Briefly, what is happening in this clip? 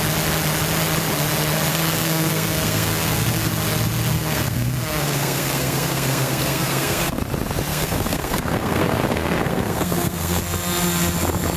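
JasGad M6 hexacopter's electric motors and propellers running steadily, picked up by its onboard camera along with wind on the microphone.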